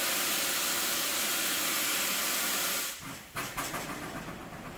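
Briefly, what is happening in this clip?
NSW 3801, a 4-6-2 steam locomotive, hissing loudly and steadily as steam blows out low at the front, most likely from its open cylinder drain cocks.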